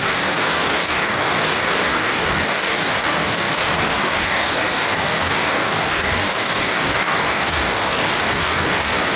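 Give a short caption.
Steady rain falling, a continuous even hiss.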